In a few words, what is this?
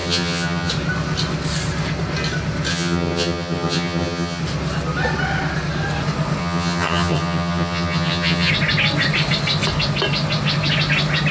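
food preparation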